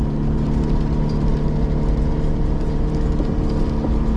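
Steady drone of a car's engine and tyres, heard from inside the cabin while driving along a curving road.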